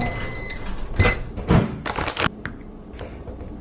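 Microwave oven ending its cycle: a beep of about half a second, a second short beep, then a clunk and a few sharp clicks.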